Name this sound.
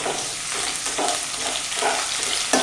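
frying food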